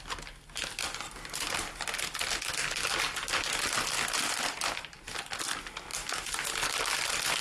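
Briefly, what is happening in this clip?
Packaging being handled.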